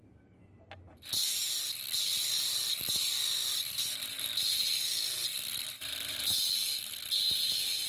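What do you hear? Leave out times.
Angle grinder running with an abrasive disc, a small block pressed against the spinning disc to grind its faces flat.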